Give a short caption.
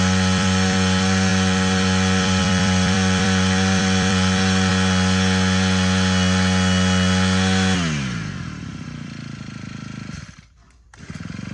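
Honda GX25 25cc four-stroke brush cutter engine running at high throttle.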